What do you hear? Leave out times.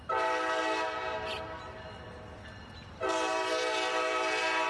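CSX diesel locomotive's air horn sounding a chord of several notes in three long blasts.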